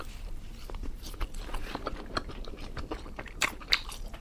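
A person biting off and chewing a chewy chili-coated spicy strip (latiao): a run of small clicking mouth sounds, with a couple of louder clicks near the end.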